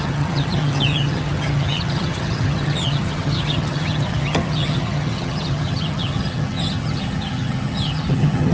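Purple martins chirping: many short, quick calls over a steady low hum. A louder low rumble starts near the end.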